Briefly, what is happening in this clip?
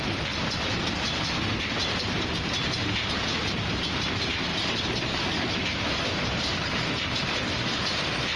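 Farm machinery running with a steady, loud mechanical clatter of rapid clicks and rattles over a low drone.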